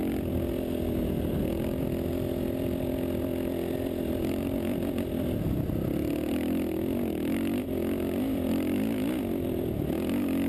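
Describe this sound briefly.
A 450-class sport quad's engine running hard throughout, its pitch rising and falling again and again as the throttle is worked while riding on sand.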